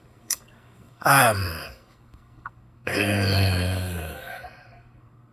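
A man's wordless vocal sounds: a short, breathy sound falling in pitch about a second in, then a long, low, breathy sigh that fades away.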